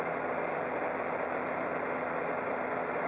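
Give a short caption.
American Champion Super Decathlon's four-cylinder Lycoming engine and propeller running steadily under power, heard from inside the cockpit.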